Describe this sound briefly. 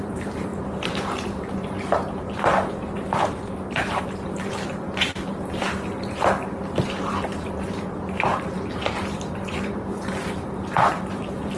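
Wooden spatula stirring pasta, chicken and broccoli in a large heavy pan.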